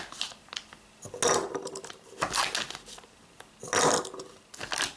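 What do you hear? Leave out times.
Steel .50-calibre balls being dropped one at a time into the plastic speed loader of an Umarex HDP50: a run of sharp clicks and rattles, with crinkling from the plastic bag the balls are picked from.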